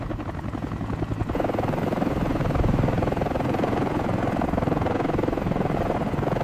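Helicopter hovering, its rotor blades making a fast, even chop with a deep drone underneath, which gets louder about a second in and then holds steady.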